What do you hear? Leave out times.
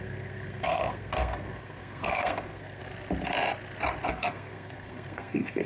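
Plastic Lego bricks being handled and pressed together.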